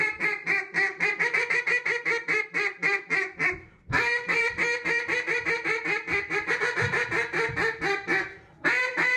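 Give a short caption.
Spalted maple barrel timber duck call blown in a close-in calling routine.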